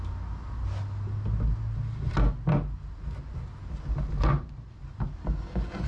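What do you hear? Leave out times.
A plywood sheet being handled on a workbench: wood rubbing and scraping.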